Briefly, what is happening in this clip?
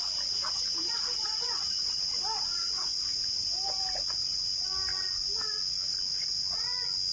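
Chickens clucking and a rooster crowing.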